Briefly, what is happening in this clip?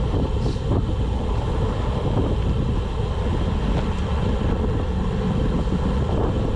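Steady low wind rumble on the microphone of a handlebar-mounted camera as a road bike coasts downhill at about 15 mph.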